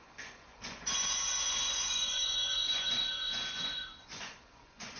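Telephone ringing once for about three seconds, starting about a second in.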